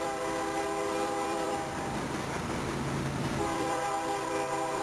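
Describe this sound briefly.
Freight cars rolling past on the rails, while a BNSF ES44AC diesel locomotive leading an approaching coal train sounds its air horn in three blasts.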